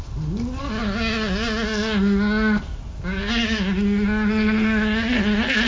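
European badgers in a territorial stand-off: two long, wavering growls of a few seconds each, broken by a short pause about two and a half seconds in, the second ending in a louder, sharper cry. This is aggressive growling between a resident badger and an intruder on its patch, which the owners take to come mostly from the intruder trying to sound as scary as possible.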